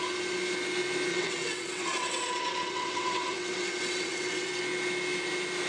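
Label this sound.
bandsaw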